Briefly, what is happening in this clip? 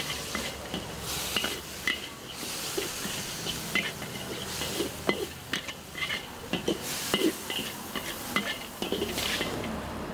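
Pad Thai frying in a hot steel wok: a steady sizzle, with a metal ladle stirring and scraping and clinking often against the wok.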